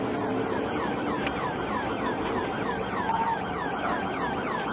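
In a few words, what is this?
police siren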